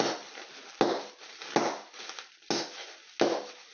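Plastic air-pillow packing cushions being squeezed and twisted by hand, crinkling and crunching in five sharp bursts about a second apart.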